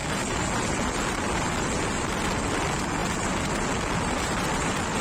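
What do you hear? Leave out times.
Steady running noise and wind rush of an Indian Railways express passenger train moving at speed, heard from inside a coach. It is an even, loud roar with no distinct clacks or tones.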